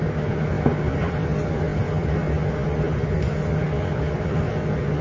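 Steady low background hum, with faint rustling of a denim shirt as its sleeves are rolled up.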